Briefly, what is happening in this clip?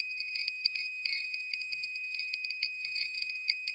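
DIY Geiger counter with an SBM-20 tube sounding its high-radiation alarm: a steady high-pitched beep over a rapid, irregular crackle of counts. The counter is reading about 20,000 counts per minute, roughly 90 to 105 µSv/h, from a uraninite (pitchblende) ore sample.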